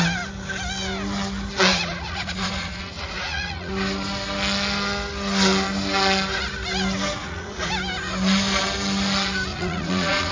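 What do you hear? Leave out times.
Mikado Logo 200 electric RC helicopter buzzing in flight, its rotor pitch wavering and swelling with each manoeuvre.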